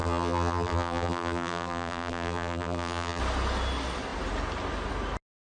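Street ambience: a steady low rumble of road traffic with a general noisy haze, which cuts off abruptly near the end.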